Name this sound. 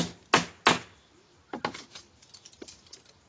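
hand saw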